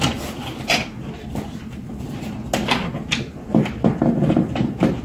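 Small plastic clicks and taps from a fiber-and-phone wall faceplate and its cables being handled and fitted onto a wall box: one sharp click about half a second in, then a run of clicks and taps in the second half.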